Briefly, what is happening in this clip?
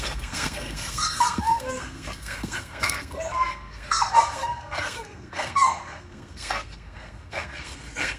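American bully dogs rough-housing on dirt: scuffling paws and knocks throughout.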